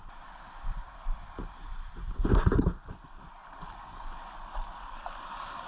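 Small waves washing in over shallow water at the shoreline, with wind buffeting the microphone, loudest in one gust about two and a half seconds in.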